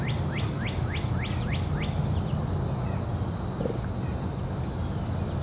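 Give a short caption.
Outdoor ambience.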